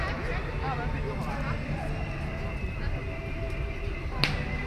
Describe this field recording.
on the grass, A group of people is the voice of a rope thrown to fight, There are people singing nearby, Binaural recording, Zoom H6+ Soundman OKM II